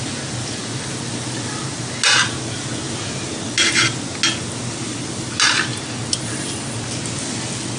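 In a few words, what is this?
kitchen tongs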